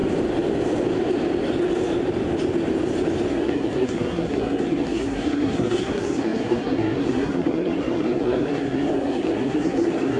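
R142 subway car running through a tunnel, heard from inside the car: steady wheel-on-rail running noise with faint clicks from the track.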